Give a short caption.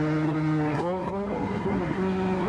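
The Fisker Latigo CS's RD Sport V10 engine and exhaust under way on the road. The engine pitch climbs and eases slowly.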